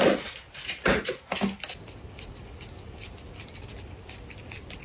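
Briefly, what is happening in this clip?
Hard 3D-printed plastic model parts clicking, knocking and rubbing against each other as they are handled and fitted together by hand.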